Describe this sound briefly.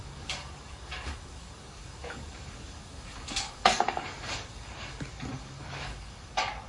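Metal fire pit parts and hardware knocking and clinking as they are handled and fitted together by hand. There are scattered light taps.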